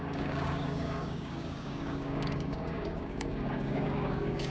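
A boat motor running steadily, a continuous low drone, with a few light clicks about halfway through and near the end.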